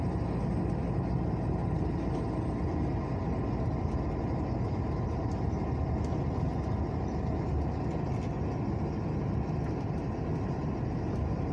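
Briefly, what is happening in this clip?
A motor vehicle driving at a steady pace along a highway: continuous engine and tyre noise.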